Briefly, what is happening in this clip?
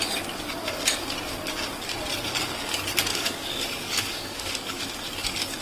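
Wire whisk stirring milk and jaggery in a metal bowl: faint, quick, irregular clicking and scraping of the wires against the bowl.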